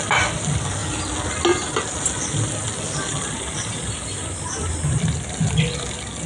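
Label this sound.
cooking pan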